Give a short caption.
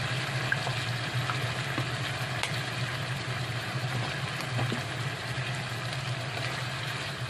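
Marinated beef frying in oil in a pan, over a steady low mechanical hum.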